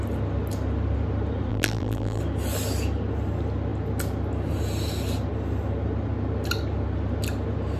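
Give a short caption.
Close-up eating sounds of a person eating rice and curry by hand: chewing, wet mouth clicks and smacks, and fingers mixing food on a metal plate.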